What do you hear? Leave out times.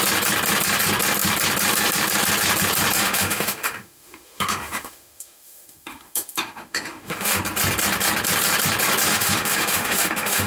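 Domestic sewing machine stitching a seam through knit fabric with rapid, even needle strokes.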